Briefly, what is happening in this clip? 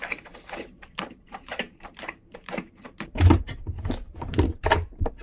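Eating sounds from cooked king crab.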